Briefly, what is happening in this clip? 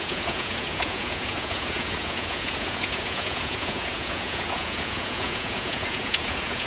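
Steady heavy rain falling, an even hiss with scattered droplet ticks and a few slightly louder drops.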